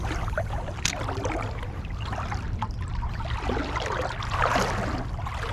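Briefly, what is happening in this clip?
River water trickling and splashing.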